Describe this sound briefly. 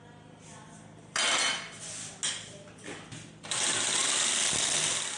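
Makita hammer drill boring into the wall.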